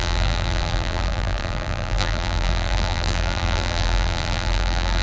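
Off-road 4x4's engine idling steadily with an even low rumble, the vehicle held stationary in deep mud ruts.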